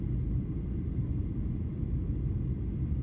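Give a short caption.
Steady cabin noise of a Boeing 737-800 in flight: an even, low rumble of airflow and its CFM56-7B turbofan engines.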